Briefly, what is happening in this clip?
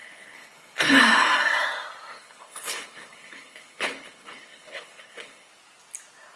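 A metal fork clinking and scraping against a plate of food in sharp single clicks.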